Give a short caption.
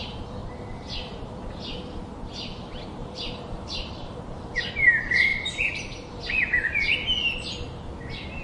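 Birds chirping.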